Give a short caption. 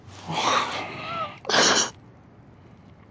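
A woman crying.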